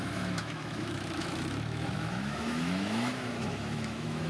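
Suzuki Samurai off-roader's engine revving hard under load. Its pitch climbs and drops several times as the throttle is worked.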